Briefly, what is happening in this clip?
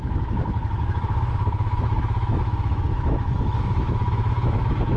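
Royal Enfield Himalayan's single-cylinder engine running steadily on the move, with scattered short knocks and rattles as the bike rides over a rough, potholed road.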